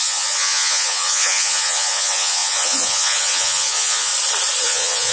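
Wooden spatula stirring and pressing red amaranthus leaves down into a saucepan of hot water on a gas stove, with a few soft knocks against the pan, over a steady hiss.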